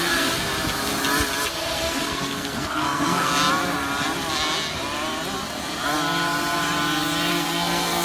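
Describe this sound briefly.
Several 50cc two-stroke motocross bikes racing around the track, their engines revving up and down and overlapping.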